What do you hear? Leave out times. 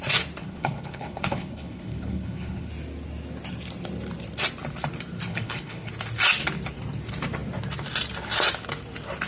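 Paper-and-plastic retail packaging of a laptop RAM stick being torn open by hand: crinkling with several sharp rips.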